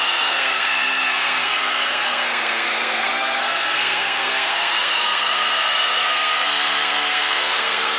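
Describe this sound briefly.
Onboard recording of a high-revving sport motorcycle engine under way, its pitch climbing and falling several times as the rider accelerates and backs off, with a steady hiss of wind rush under it.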